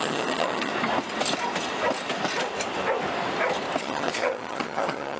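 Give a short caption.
Narrow-gauge railway carriages rolling past, with an irregular clatter of wheel clicks and knocks.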